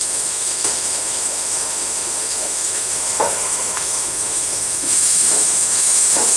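Sliced onions frying in hot oil in a pressure cooker: a steady sizzle, stirred with a metal ladle that taps and scrapes the pot a few times. The sizzle grows louder about four and a half seconds in, as a green paste is stirred into the onions.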